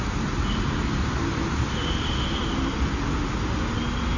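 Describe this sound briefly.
Steady road traffic noise, a low rumble of passing vehicles.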